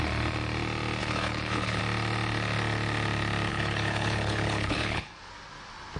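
Cordless reciprocating saw with a Bosch wood blade cutting through a chengal hardwood board. It runs at a steady speed for about five seconds, then stops suddenly as the cut finishes.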